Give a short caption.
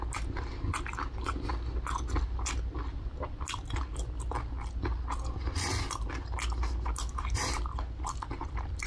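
Close-up chewing of a mouthful of raw green chili pepper, with irregular crisp crunches and wet mouth clicks.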